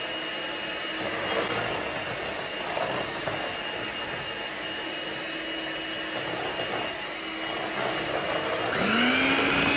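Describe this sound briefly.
Electric hand mixer running steadily, its beaters whisking melted brown butter and sugar in a glass bowl.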